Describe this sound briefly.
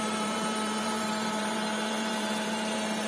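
All-in-one lithium iron phosphate power bank with its inverter delivering about 1200 W (around 100 A from the battery), its cooling fan running: a steady whir with an electrical hum.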